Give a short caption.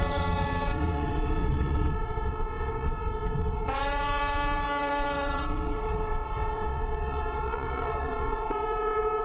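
Many ship horns blowing at once from the vessels moored in the harbour, as a salute.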